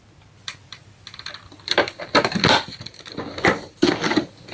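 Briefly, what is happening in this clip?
Clicks and knocks as the lid of a Miele Complete C2 Cat & Dog canister vacuum is shut and handled.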